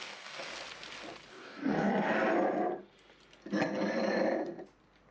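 Plastic bubble wrap crinkling as a glass is pulled out of it. Then come two loud, drawn-out wordless vocal sounds from a man, each about a second long.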